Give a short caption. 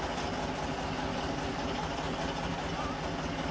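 Road roller's diesel engine running steadily with a rapid low pulsing, while its steel drum rolls over ceramic mugs and cracks them.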